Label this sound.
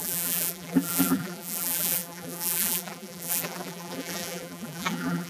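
airbrush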